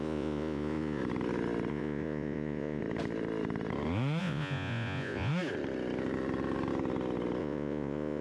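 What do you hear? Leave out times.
Chainsaw idling and revving up several times.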